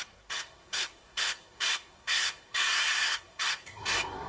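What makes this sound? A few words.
airbrush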